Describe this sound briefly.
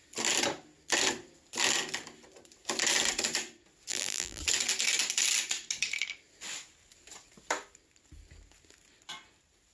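Copper winding wire being pulled off a small transformer coil by hand, in irregular pulls: scraping and rattling against the coil and the screwdriver through it.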